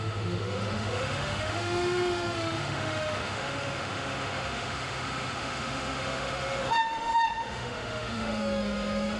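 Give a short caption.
Pickup truck's engine running under load as its hook-lift hydraulics pull a steel mini roll-off bin up onto the bed, the drone rising and falling in pitch as the arm works.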